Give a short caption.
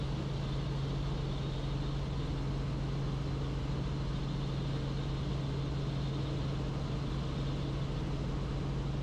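Helicopter in flight: a loud, steady engine and rotor drone with a strong low hum.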